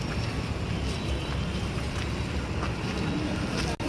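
Steady low rumble of wind buffeting the microphone as the camera is carried along on foot.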